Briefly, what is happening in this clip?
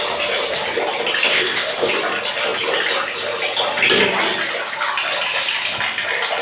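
Pliers clicking and scraping on the chrome wall mixer's fitting.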